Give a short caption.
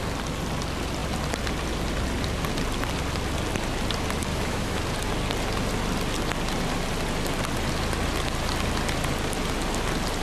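Heavy rain pouring down onto flooded pavement and standing floodwater: a dense, steady hiss with fine pattering drops.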